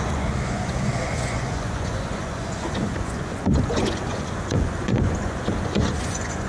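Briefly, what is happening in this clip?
Water splashing around a kayak as the rope of a magnet-fishing magnet, stuck on something on the river bottom, is tugged and hauled in by hand.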